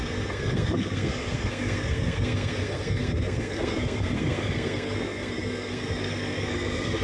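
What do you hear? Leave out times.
Steady low drone of a boat engine running at a distance, over a wash of wind and water noise with a few irregular louder surges.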